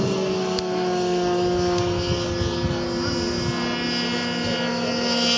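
A 70mm ten-blade electric ducted fan on an RC delta wing, whining steadily in flight with several tones at once, its pitch easing slightly lower.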